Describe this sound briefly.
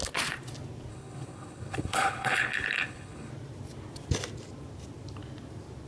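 A few sharp knocks and clatters of a plastic powder canister being handled on a stone countertop. The loudest cluster.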